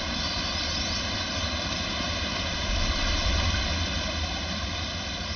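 Steady low rumble, like a distant engine or wind, under a faint even hiss, with no clear call from the duck.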